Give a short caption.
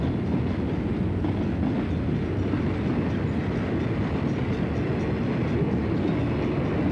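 Freight cars of a Southern Pacific train rolling past close by: a steady, loud rumble and clatter of steel wheels on the rails.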